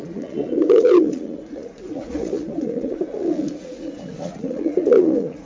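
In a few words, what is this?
pigeon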